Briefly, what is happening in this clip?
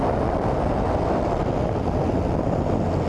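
Pitts S1S aerobatic biplane's piston engine and propeller running steadily in flight.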